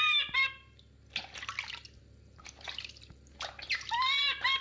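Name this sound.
monkey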